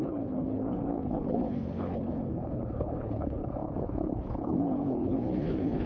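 Off-road race engine running under load, its pitch rising and falling with the throttle, with quick rev swings in the second half. Occasional short knocks and rattles come through over it.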